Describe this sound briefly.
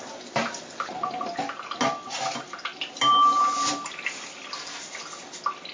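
Tap water running and splashing into a stainless steel sink as filter cartridges full of filtration media are rinsed under it, with scattered clicks and knocks of the plastic housings.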